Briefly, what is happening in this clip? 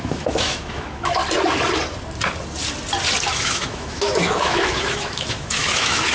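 Water poured from a saucepan over dried shrimp in a mesh colander, splashing and rushing into a stainless steel basin in several surges.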